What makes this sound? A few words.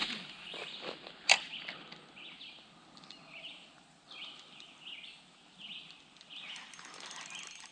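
outdoor ambience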